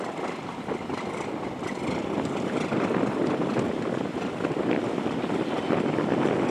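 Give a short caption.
750-horsepower Komatsu marine diesel engine of a fishing boat running.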